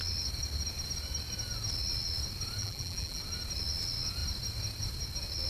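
Night insect chorus: crickets or katydids trilling steadily at a high pitch, one strand swelling louder about every two seconds. A few faint short chirps and a single tick come through, over a low steady rumble.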